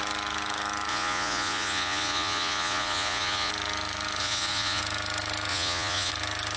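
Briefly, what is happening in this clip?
Diesel engine of a Kubota compact track loader running steadily under load, with a constant hiss over it, as the loader pushes an airboat across snow.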